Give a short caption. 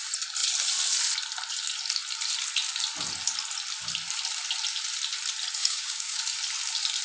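Besan-battered fish pieces deep-frying in hot oil in an iron kadai.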